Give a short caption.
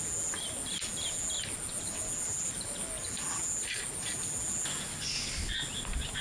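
Outdoor countryside ambience: a steady high insect drone with scattered short bird chirps.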